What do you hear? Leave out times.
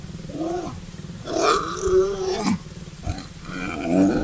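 Lion growling in a series of short and drawn-out calls that bend up and down in pitch.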